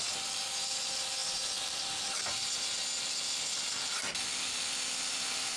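Small cordless electric screwdriver running steadily as it drives a rack-mount screw into the rack rail, with two short sharp clicks partway through.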